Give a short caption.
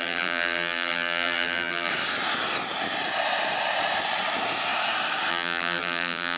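Radio-controlled model helicopter with a small gas-turbine engine, running as it hovers low: a steady rush of turbine and rotor with a high whine whose pitch drifts up and down.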